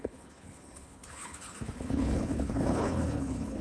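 Kawasaki Eliminator 250V's carbureted V-twin engine running through an aftermarket slash-cut muffler, getting much louder about two seconds in and then holding a steady, loud exhaust note.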